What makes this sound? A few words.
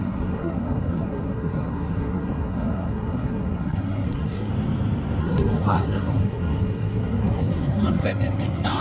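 car interior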